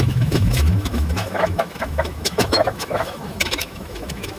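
Clicks and light knocks of hands handling the plastic wiring connector and metal frame of a copier fuser unit, with a low intermittent hum underneath.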